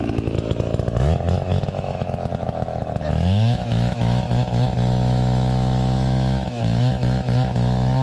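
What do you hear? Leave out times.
Gasoline chainsaw cutting coconut trunk wood into 2x2 lumber.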